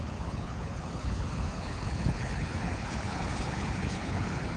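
Strong gusty wind buffeting the microphone as a steady low rumble, with breaking sea surf beneath it.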